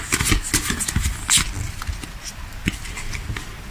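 A small stack of Pokémon trading cards being handled and shuffled through in the hands, with a few light card flicks, the sharpest about one and a half seconds in.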